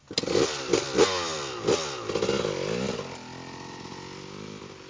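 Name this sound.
dirt bike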